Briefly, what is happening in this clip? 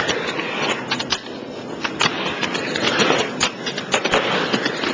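Skateboard riding on a halfpipe ramp: the wheels roll with a steady rumble, broken by several sharp clacks as the board and trucks strike the ramp and its metal coping.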